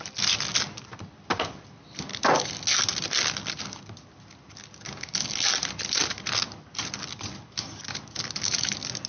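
Foil wrappers of 2024 Topps Series 2 baseball card packs being torn open and crinkled, in an irregular series of short rustling tears.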